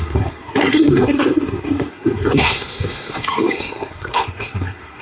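Plastic RO purifier tubing and filter housings being handled: scattered faint clicks and knocks, with a longer rustling scrape about two and a half seconds in.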